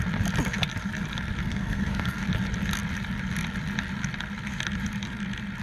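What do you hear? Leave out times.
29er mountain bike rolling along a dry dirt trail.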